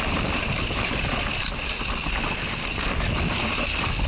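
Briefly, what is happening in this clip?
Mountain bike riding down a dirt trail: wind buffeting the camera microphone over the rumble of the tyres, with frequent short jolts and rattles from bumps.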